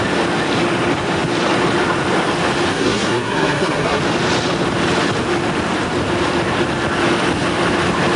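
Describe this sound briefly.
A boat's engine running steadily with wind and water noise.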